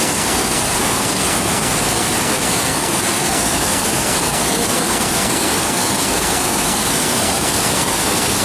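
Whitewater river rapids rushing in a steady, unbroken wash of noise.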